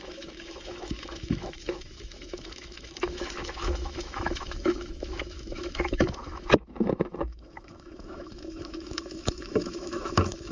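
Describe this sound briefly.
Underwater sound picked up by a camera in its waterproof housing: muffled water movement and gurgling, with scattered clicks and knocks.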